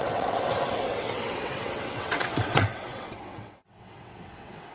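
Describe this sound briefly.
Handheld butane gas torch burning steadily with a rushing hiss.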